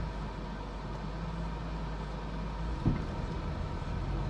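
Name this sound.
car engine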